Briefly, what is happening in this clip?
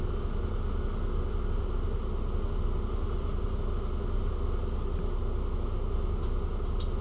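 Iveco Urbanway 12 city bus standing at a stop with its engine idling.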